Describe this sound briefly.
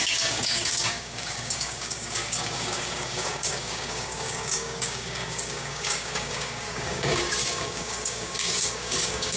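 Kitchen tap running into a sink, the water splashing over a colander of shrimp heads being rinsed, with a few knocks of handling.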